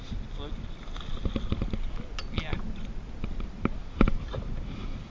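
Clicks and knocks of rod, reel and gear in a canoe while an angler fights a hooked bass, with one loud thump about four seconds in.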